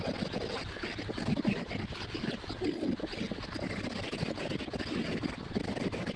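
Bitec SGM 906 V-OS electric die grinder with a wide cutting disc, cutting away excess fiberglass from a moulded part. The motor runs under load, and the cutting noise rises and falls unevenly as the disc bites into the material.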